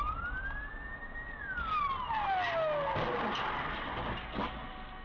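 Emergency-vehicle siren wailing: one slow rise in pitch, then a slow fall, over steady road noise. Two sharp knocks come in the second half.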